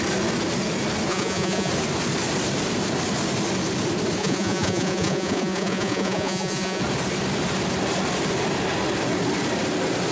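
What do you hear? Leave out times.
Loaded coal cars of a freight train rolling steadily past: a continuous rumble of steel wheels on rail, with occasional clacks as the wheels cross the track.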